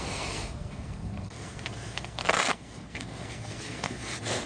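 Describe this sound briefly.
Thin folding metal windscreen being slid out of its cloth case and unfolded panel by panel: irregular rustling and scraping.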